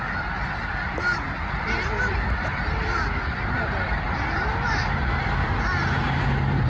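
A huge flock of snow geese calling all at once, a dense, continuous chorus of honking. A low hum grows louder over the last couple of seconds.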